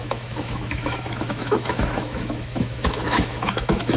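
Cardboard shipping box being handled and shifted on a table: scattered light taps, scrapes and rustles, busier near the end, over a steady low hum.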